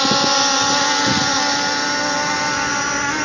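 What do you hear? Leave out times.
Cfly Faith 2S quadcopter's propellers whining steadily, growing fainter as the drone flies forward and away. Late on the pitch briefly dips and comes back up.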